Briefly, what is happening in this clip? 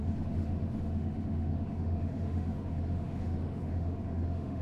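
Mercedes-Benz O 530 Citaro city bus's diesel engine running under way.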